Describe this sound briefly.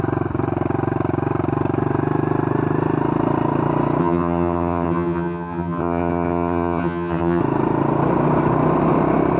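Small pit bike engine running under way, its pitch dropping off and picking up again several times as the throttle is eased and reopened.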